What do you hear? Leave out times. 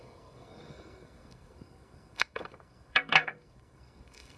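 Hand pruners snipping a leafy peony stem and the leaves rustling as it is handled: a few short, sharp clicks spread out.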